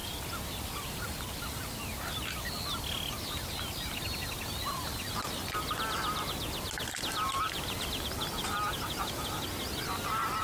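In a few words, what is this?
geese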